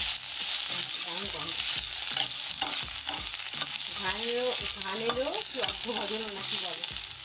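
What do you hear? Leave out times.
Mustard oil sizzling in a kadai with a tempering of mustard seeds, dried red chillies and garlic, while a steel spatula stirs and scrapes against the pan in short clicks.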